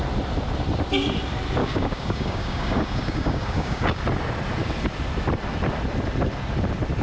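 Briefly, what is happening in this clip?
Road noise from moving through city traffic, heavily buffeted by wind on the microphone.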